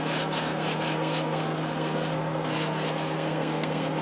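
Hands rubbing a paper towel briskly to dry themselves: a rhythmic, scratchy rustle of about four strokes a second, easing off near the end. Under it runs a steady low hum.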